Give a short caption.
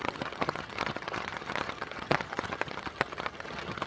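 Steady rain falling, with a constant hiss and many close drops ticking sharply.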